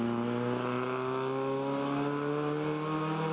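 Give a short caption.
Citroën C2 rally car's engine worked hard, its revs climbing and dropping again and again with gear changes and lifts off the throttle.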